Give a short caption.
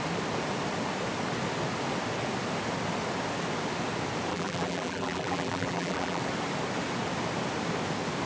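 Forest stream flowing over rocks and small cascades: a steady, unbroken rush of water.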